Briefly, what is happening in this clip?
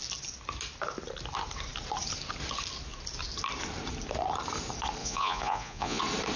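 Close-miked wet mouth sounds of licking and sucking on a hard candy cane: irregular smacks, slurps and clicks, with a few brief squeaky sounds.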